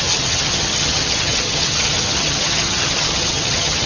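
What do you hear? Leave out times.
Small waterfall pouring down a rock face onto rocks and into a pool: a steady, hissing rush of falling water.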